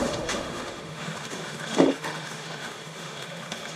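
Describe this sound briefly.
Water rushing out of a drain hose into a utility sink as a hot-water baseboard heating loop is purged of air under fast fill.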